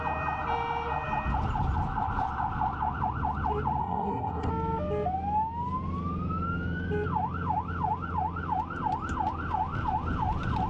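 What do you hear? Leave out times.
Ambulance siren from the ambulance itself, with the engine running underneath. A fast warbling yelp runs for most of the time.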